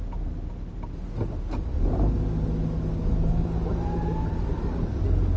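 Low, steady rumble of a car's engine and tyres, heard from inside the cabin as it drives slowly, with a steady hum joining in the middle.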